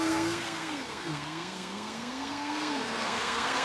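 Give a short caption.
Car engine revving.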